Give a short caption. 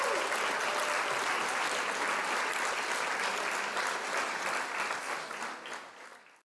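Crowd applauding.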